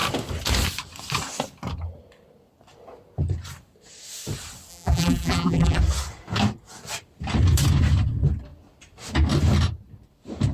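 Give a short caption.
Handling noises close to the microphone: an irregular run of thumps and knocks with rustling between them, as things on the desk and the recording phone are moved and set down.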